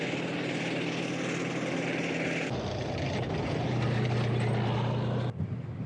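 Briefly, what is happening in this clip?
Tanks on the move: a steady low engine drone with the hiss and clatter of tracks in sand.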